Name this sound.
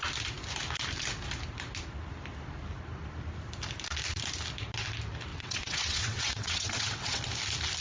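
wrapper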